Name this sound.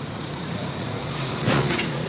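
cleaver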